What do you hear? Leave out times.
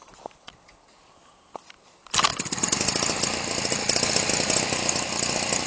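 Homelite 30cc two-stroke trimmer engine, converted to swing a model-aircraft propeller, running at speed.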